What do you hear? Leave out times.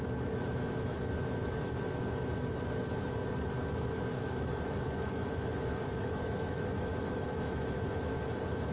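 Cabin noise of a moving bus.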